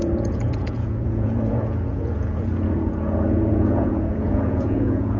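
Small multi-rotor drone's motors and propellers whirring steadily, several close pitches wavering against each other over a low hum.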